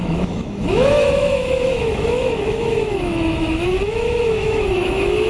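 Electric motors and propellers of a small drone heard from on board, a steady whine whose pitch rises and falls with the throttle. It drops low briefly under half a second in, then climbs back at about a second and a half, with wind rushing on the microphone underneath.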